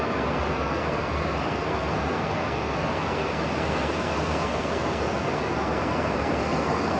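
Steady wash of sea surf: an even rushing noise with no separate wave breaks standing out.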